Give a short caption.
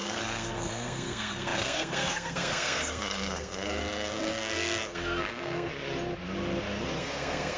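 Drift car sliding: the engine revs up and down, held high, while the tyres squeal and skid across the asphalt.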